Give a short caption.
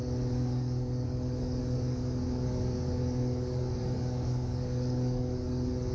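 Twin piston engines and propellers droning steadily, heard inside the cockpit: a constant low hum with its overtones over a steady rushing noise.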